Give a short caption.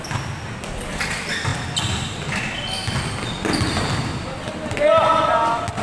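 A basketball dribbled and bouncing on a hardwood court during a game in a large indoor gym, with short impacts throughout, mixed with players' voices calling out on the court.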